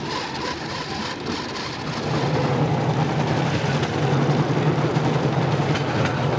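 Small engine of a bamboo train (norry) running as the platform travels along the rails, over a steady rushing noise. Its low drone grows stronger about two seconds in and holds.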